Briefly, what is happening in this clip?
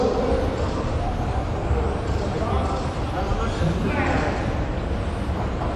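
A race announcer speaking, with electric RC touring cars running on the track underneath as a steady noisy background.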